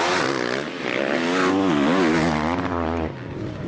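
Motocross race bike engine revving hard, its pitch rising and falling rapidly as the throttle is worked, then falling away a little past three seconds.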